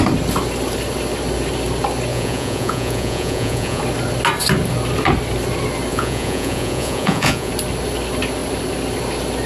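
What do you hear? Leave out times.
A spatula pressing, smearing and scraping soft homemade butter on a wooden cutting board, working out the leftover buttermilk. Scattered wet squishes, taps and scrapes over a steady low hum.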